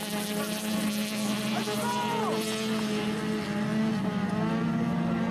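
Several race car engines running hard around a dirt field track, heard from beside the course as a steady drone of overlapping engine notes.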